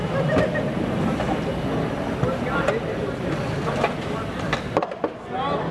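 Background chatter of onlookers over steady noise, with a few sharp clicks; the loudest click comes about five seconds in.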